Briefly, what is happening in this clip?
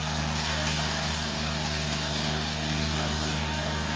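Ride-on deep drill aerator's engine running steadily at a constant speed, with no change in pitch.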